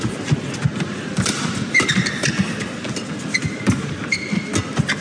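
Badminton rally: sharp, irregular strikes of rackets on the shuttlecock mixed with thuds of footwork and a few short squeaks of shoes on the court mat.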